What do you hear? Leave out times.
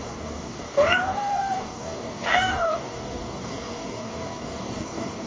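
Red tabby Persian cat meowing at a closed door to be let in.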